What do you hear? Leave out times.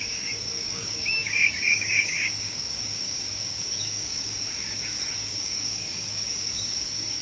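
Wild birds calling in four bursts of quick, chirping notes.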